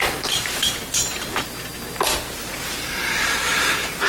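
Desk telephone handset being picked up and handled: a few short clicks and knocks, the loudest right at the start and a sharp one a little over two seconds in.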